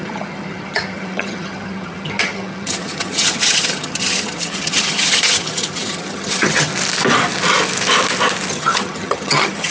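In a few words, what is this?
dishes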